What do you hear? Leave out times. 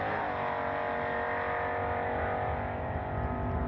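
Drag car's engine launching off the line and accelerating away down the strip.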